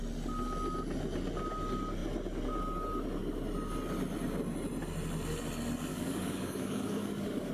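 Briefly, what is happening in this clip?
Heavy earthmoving machinery running steadily, the engine note shifting with load, while a reversing alarm beeps in two runs.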